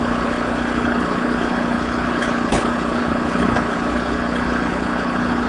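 Steady machine hum with a low, even drone, and one sharp click about two and a half seconds in as a refrigerator door shuts.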